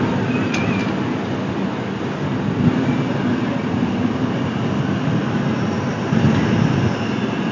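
Sapt Kranti Express LHB passenger coaches rolling past on the adjacent track: a steady rumble of wheels on rail, with a brief louder knock about two and a half seconds in.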